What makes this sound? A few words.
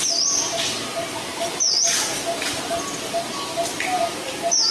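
bird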